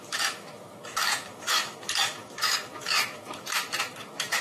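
Hand-twisted spice mill grinding over a frying pan: a steady series of short grinding rasps, about two twists a second.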